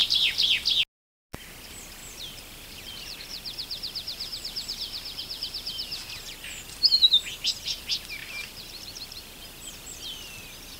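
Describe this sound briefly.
Small songbirds singing.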